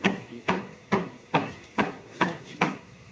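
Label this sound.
knocking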